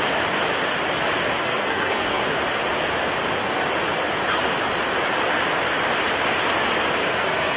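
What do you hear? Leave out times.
Steady rushing roar of rough sea and breaking surf, with no separate wave crashes standing out.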